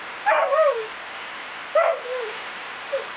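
Two short pitched animal calls about a second and a half apart, each wavering and then falling in pitch, with a brief fainter third call near the end.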